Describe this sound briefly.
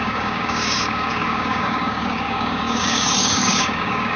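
Motor-driven lapidary grinding wheel running with a steady hum, as a quartz crystal point is shaped on the spinning disc.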